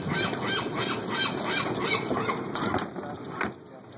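A bird calling in a rapid run of short notes, about four a second, for the first three seconds; then a click and a single sharp knock about three and a half seconds in.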